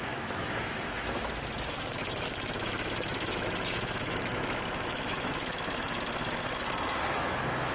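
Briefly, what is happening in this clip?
Urban street traffic noise, cars driving past.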